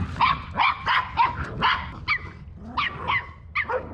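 A dog barking in a rapid run of short, sharp yaps, about two to three a second.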